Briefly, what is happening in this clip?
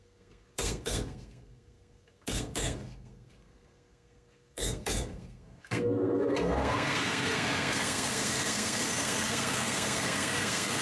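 Hammer striking the heel of a boot held on a shoe last, first in quick runs of several blows.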